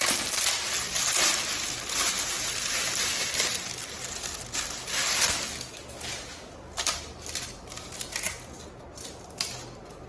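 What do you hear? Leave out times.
Hands crinkling and rustling plastic packaging and bubble wrap, in irregular bursts with a few louder crackling handfuls.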